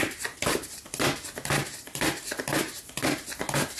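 A deck of cards shuffled in the hands, with soft papery swishes of card on card about twice a second.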